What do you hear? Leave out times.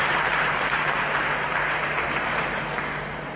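Arena audience applauding, the clapping gradually dying away.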